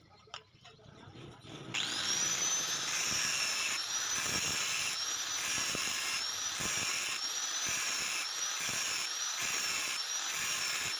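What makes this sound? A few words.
angle grinder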